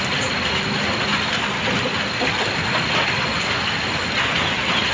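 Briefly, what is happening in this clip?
Steady patter of light drizzling rain, many fine drops hitting together in an even hiss.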